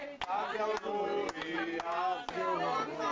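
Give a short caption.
Many people talking over one another at once, a lively crowd chatter, with a few sharp clicks scattered through it.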